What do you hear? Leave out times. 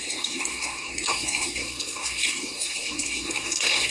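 Sweet potato sticks frying in oil in a pan: a steady high sizzle with about eight sharper bursts of sizzling and pan noise as they are stirred.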